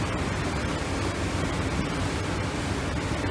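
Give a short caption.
Steady rushing noise of wind and water aboard a moving yacht, even and unbroken, with a low hum underneath.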